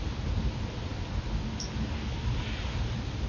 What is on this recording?
Sound effects > Objects / House appliances
Water Swishing & Drops
The drops and swishing of water in a bathroom
bath, bathroom, drip, drop, droplet, sink, swish, water